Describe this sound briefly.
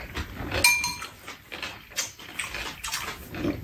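Close-up eating sounds: soup slurped from spoons, chewing and lip smacks.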